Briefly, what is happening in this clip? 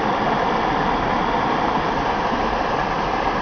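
Stream water running over rocks with a steady rush.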